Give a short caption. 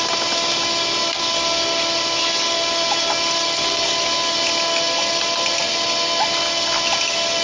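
Hand ratchet tightening the intake manifold bolts: a couple of single sharp metallic clicks.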